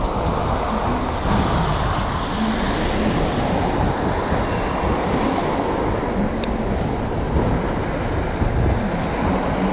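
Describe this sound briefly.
Road traffic at a city junction: buses and cars running and passing, a steady traffic noise.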